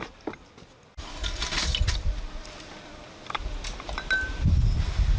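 Scattered light clinks and taps of metal bowls and kitchen utensils during food preparation, with a low rumble starting near the end.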